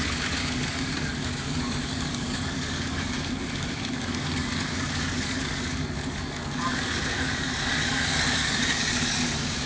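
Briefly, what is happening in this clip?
N scale model train running on the layout's track.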